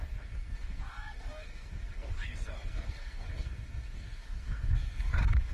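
Swift mountain river water rumbling and sloshing around a camera held at the water's surface, with two loud splashes near the end.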